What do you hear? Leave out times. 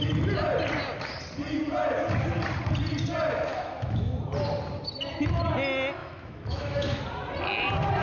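A basketball being dribbled on a sports-hall floor amid play, with players and onlookers calling out throughout, their voices and the ball impacts echoing in the hall.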